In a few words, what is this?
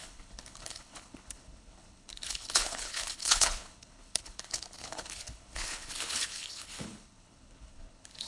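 card pack wrapper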